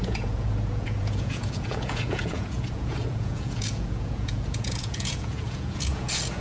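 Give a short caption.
Hand driver with a T30 Torx bit turning a screw into the thermostat housing: scattered light clicks and ticks of the tool on metal over a steady low hum.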